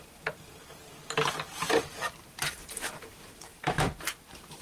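Manual die-cutting and embossing machine being worked by hand: its crank turning and its plastic cutting plates sliding and knocking in a few irregular clacks and rubs. The loudest knock comes about four seconds in.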